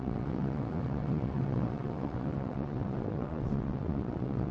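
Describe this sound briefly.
Wind rushing over a helmet camera's microphone on a Suzuki SV650S motorcycle riding at dual-carriageway speed, a steady, even noise with the bike's engine and road noise underneath.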